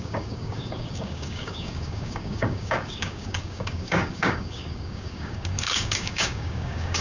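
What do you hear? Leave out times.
Bark being pulled and snapped off a rough log by hand.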